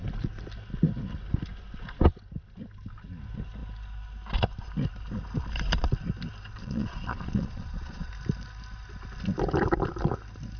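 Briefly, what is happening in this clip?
Water gurgling and sloshing, with many scattered sharp clicks and knocks over a steady low rumble.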